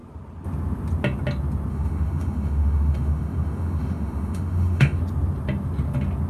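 Scattered small clicks and taps of hard plastic being handled as a GoPro Hero (2018) is worked out of its plastic protective casing. The clicks sit over a low steady hum that comes in about half a second in.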